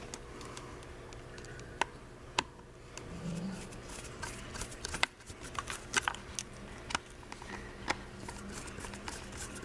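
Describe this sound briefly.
Hand-handling noise on a plastic 24 V ride-on toy battery. First come scattered small clicks as the fuse-cover screw is turned back in by hand.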